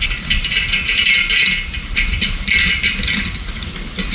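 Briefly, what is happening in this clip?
Small steel hand tools, an Allen key and a thread tap, clicking and rattling against an LS V8 engine block while fitting the 10-32 Allen screws that pin the cam bearings.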